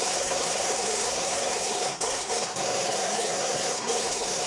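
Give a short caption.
Large impact wrench hammering on a rusted, stuck suspension bolt.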